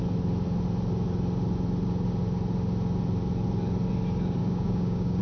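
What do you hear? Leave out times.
Cessna 150's Continental O-200 four-cylinder engine and propeller running steadily in cruise flight, heard from inside the cabin.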